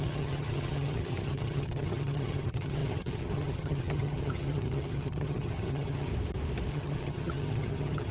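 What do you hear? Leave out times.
Steady low rumble of a car driving on a wet highway, heard inside the cabin: tyres on the wet road and running noise, with a steady hum.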